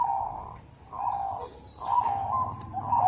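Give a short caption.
Bangkok-type zebra doves (perkutut) cooing in rapid runs of short, hooked notes. More than one bird calls over the others.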